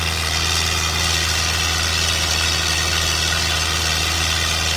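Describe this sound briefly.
Belarus 510 tractor's four-cylinder diesel engine working hard under a heavy load in high gear, running steadily.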